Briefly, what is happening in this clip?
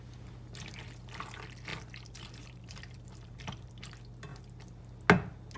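A utensil stirs and scrapes through macaroni, chicken and vegetables in a pot of soup.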